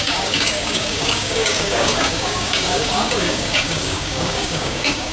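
Chopped cabbage sizzling on a hot iron griddle while metal spatulas scrape and tap the plate, with irregular clicks of steel on iron, as the cabbage is pushed into a ring for monjayaki.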